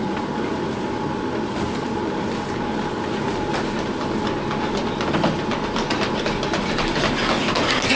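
Running footsteps of sprinters on a hard tiled floor, faint at first, then growing louder and quicker as the runners near, loudest as one passes close by near the end, over a steady background hum.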